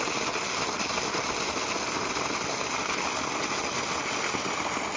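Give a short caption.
Water jetting from a borehole pipe and splashing onto the ground in a steady rushing hiss, with an engine running underneath.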